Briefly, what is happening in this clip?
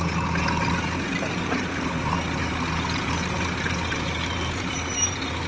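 Diesel engines of a JCB 3DX backhoe loader and a farm tractor running steadily, a constant low engine drone.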